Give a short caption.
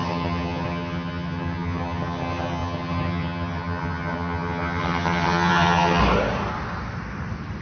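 Road traffic passing close by: a steady rumble of tyres and engines.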